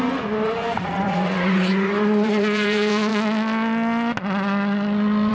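Hyundai New Generation i20 WRC rally car's turbocharged 1.6-litre four-cylinder engine running at high revs as the car drives past, its note held high and rising slowly. Two abrupt breaks, about one and four seconds in.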